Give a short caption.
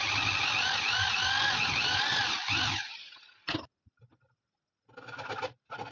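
Small knocks and clicks of tools and a bench vise being handled.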